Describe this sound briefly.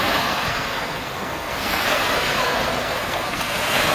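Small waves breaking and washing up a pebble-and-shell beach.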